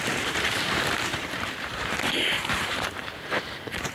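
Footsteps and rustling through dry leaf litter and twigs, with many small crackling snaps. It is loudest a little past two seconds in, then eases off to a couple of last clicks near the end.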